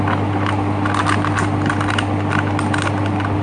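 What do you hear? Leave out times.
Plastic clicking and clacking of a Super Square One twisty puzzle's layers being turned by hand, in scattered runs of quick clicks, over a steady low hum.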